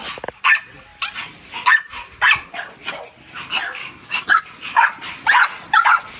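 Bully puppies yapping, short sharp yaps coming about two a second.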